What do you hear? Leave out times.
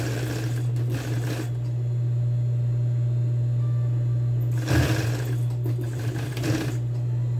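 Industrial sewing machine's motor humming steadily, with several short bursts of stitching through denim.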